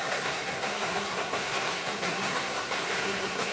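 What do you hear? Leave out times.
Darjeeling Himalayan Railway narrow-gauge saddle-tank steam locomotive working towards the camera with its coaches: steady exhaust chuffing in a quick even pulse over a dense hiss of steam and running noise.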